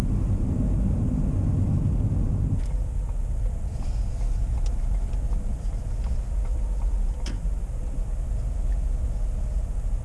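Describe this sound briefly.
Car driving on a snowy road, heard from inside the cabin: a steady, loud low rumble of engine and tyre noise.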